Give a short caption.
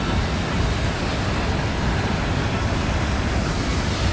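Steady, loud rush of turbulent whitewater where an outflow boils up into a lake, with a strong low rumble under it.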